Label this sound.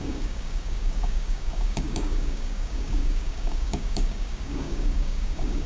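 computer click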